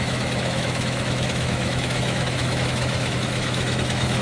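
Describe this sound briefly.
Small single-cylinder diesel engine running steadily, belt-driving a chaff cutter's rotor.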